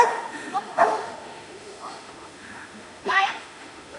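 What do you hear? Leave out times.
A dog barking repeatedly as it runs, in quick clusters of short barks with a few brief pauses.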